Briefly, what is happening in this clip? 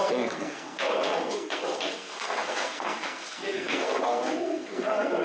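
Racing pigeons cooing in the background under men's talk.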